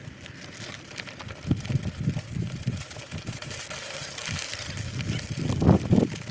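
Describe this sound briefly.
Continuous crunching and crackling of loose gravel as someone moves along a gravel path, with a few low rumbles of wind or handling on the microphone.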